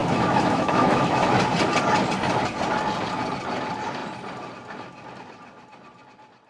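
1910 steam traction engine driving off, its exhaust chuffing and its motion clanking in a quick, steady run. It fades away over the last few seconds to nothing.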